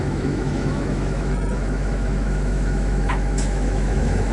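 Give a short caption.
Busy fast-food stall ambience.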